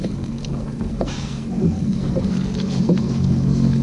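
Jet ski engine idling with a steady low hum, growing a little louder over the last couple of seconds.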